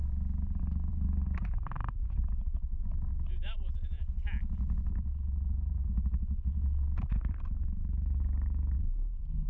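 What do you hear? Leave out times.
Steady low rumble of wind buffeting the camera microphone on a moving skiff.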